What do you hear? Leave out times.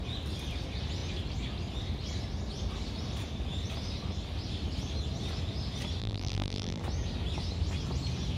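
Many birds chirping in the trees: a dense, continuous chatter of short high calls, with a few lower calls now and then, over a steady low background rumble.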